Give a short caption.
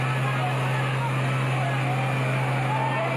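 A fire truck's engine running at a steady speed with a loud, unchanging low drone. Over it, a crowd of people shout and call to one another.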